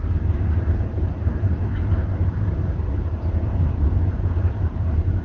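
A steady low rumble in the background, even in level throughout.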